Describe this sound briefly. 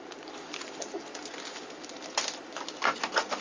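Wrapper and packaging crinkling and rustling as items are handled.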